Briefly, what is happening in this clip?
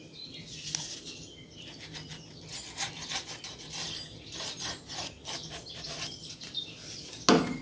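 Sheets of card stock being handled, folded and pressed flat by hand: faint paper rustling and rubbing.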